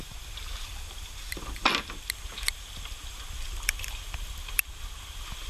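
Small river boat under way: a steady low rumble with scattered knocks and clicks, and a short rushing noise about one and a half seconds in.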